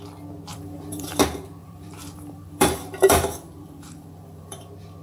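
A steel bowl knocking against the rim of an aluminium pressure cooker as chopped cabbage is tipped and scraped into it: one sharp clink about one and a half seconds in, then two more close together about a second later.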